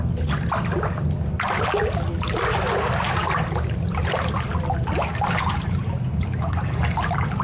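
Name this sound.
water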